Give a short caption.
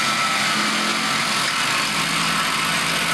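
Sieg X3 CNC milling machine cutting a wooden block with an end mill: the spindle runs with a steady whine over the continuous noise of the cutter chewing through the wood.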